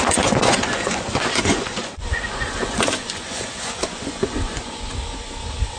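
Footsteps crunching over rough lava rock and brush. About two seconds in they cut off, leaving faint wind rumble on the microphone and a few small knocks.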